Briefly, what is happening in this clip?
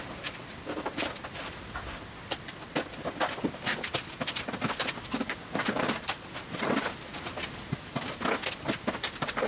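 Irregular clicks and knocks of hand work on a workbench: quick-release bar clamps being taken off and set down, and the wooden octave mandolin body being moved and handled.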